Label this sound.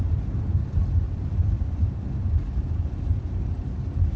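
airliner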